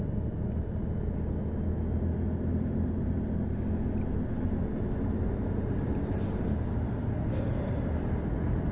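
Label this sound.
car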